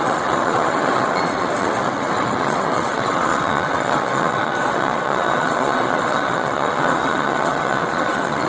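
Small electric kiddie ride train running around its circular steel track, its wheels rolling on the rails in a steady, continuous rumble.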